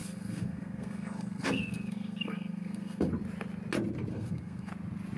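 An engine idling steadily with a low hum, with a few sharp knocks, the loudest about halfway through.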